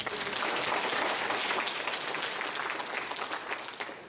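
Audience applauding: the clapping starts suddenly, is loudest about a second in, and tapers off near the end.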